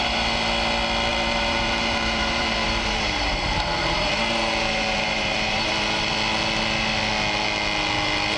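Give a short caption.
Suzuki V-Strom 650's V-twin engine under way through a series of bends.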